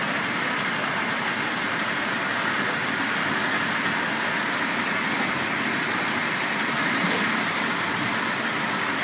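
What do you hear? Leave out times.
Crane truck engine running steadily at idle, with a few faint clicks.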